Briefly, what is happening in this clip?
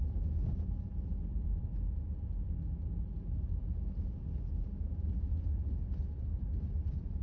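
Wind buffeting the microphone in a snowstorm: a loud, steady low rumble throughout, with a faint steady tone underneath and a few scattered faint clicks.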